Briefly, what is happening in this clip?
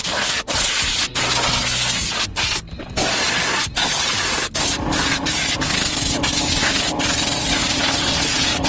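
Compressed-air blow gun hissing in long blasts with many brief breaks, blowing water off wet motorcycle parts.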